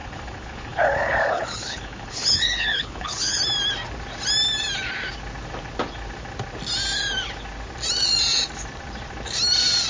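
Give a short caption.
Two-week-old Snowshoe Siamese kittens mewing: about a dozen high-pitched, wavering cries in quick succession.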